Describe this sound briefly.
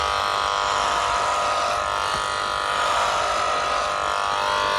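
Corded electric hair clipper running with a steady buzz.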